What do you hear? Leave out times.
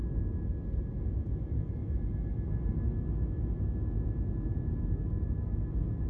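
Airbus A320's twin jet engines heard from inside the cabin during the takeoff roll.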